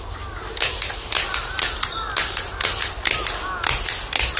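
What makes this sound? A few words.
plastic clip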